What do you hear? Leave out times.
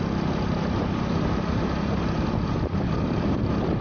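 Motorcycle running steadily at road speed: engine hum mixed with wind and road noise.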